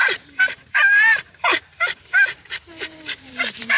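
A dog making short whining cries in quick succession, ending in a longer cry that falls in pitch.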